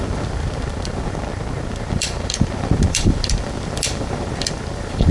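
Trigger of a long-nosed utility lighter clicking, about six or seven sharp clicks from about two seconds in, with a few dull low thumps among them.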